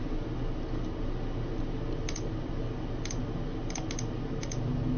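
Computer mouse clicking about six times, short sharp clicks spaced irregularly and mostly in the second half, over a low steady hum.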